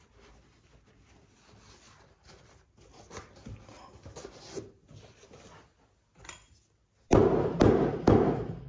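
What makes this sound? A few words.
carpet fastening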